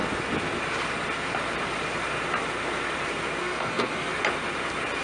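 A few sharp metal clinks and knocks, the loudest about four and a half seconds in, as a hydraulic combine reverser is lifted onto the drive pulley of a New Holland CR combine's stone-protection drum and its ratchet head is seated, over a steady background rush of noise.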